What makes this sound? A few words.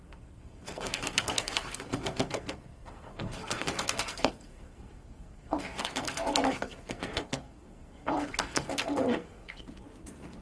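crow bathing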